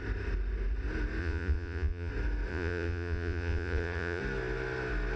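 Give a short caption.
360 sprint car's V8 engine racing on a dirt oval, heard from the cockpit.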